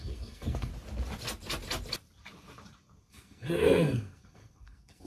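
Rustling and clicking handling noise for about two seconds, then, about four seconds in, a single short voice-like sound that slides in pitch.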